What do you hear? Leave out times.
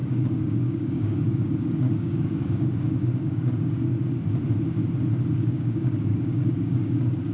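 Steady cabin rumble of a Boeing 777-200 airliner in flight, heard from a seat near the back of the cabin: engine and airflow noise, low and unchanging in level.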